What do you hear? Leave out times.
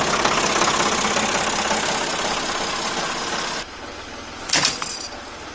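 A vehicle engine runs under load, pulling a chain taut to drag a dead bush out of the ground by its roots.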